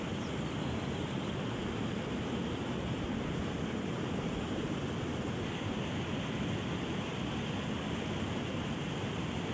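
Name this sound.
river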